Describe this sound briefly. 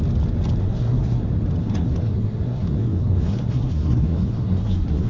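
Car driving slowly along a rough gravel track, heard from inside the cabin: steady low road and engine rumble with scattered light clicks and knocks.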